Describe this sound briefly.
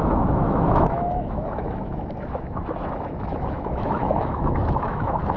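Water sloshing and splashing as a surfer paddles a surfboard, arms stroking through the water, with wind buffeting the microphone.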